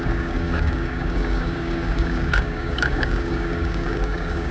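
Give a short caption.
Motorboat engine running steadily under way while towing a tube, with the wake's water rushing behind.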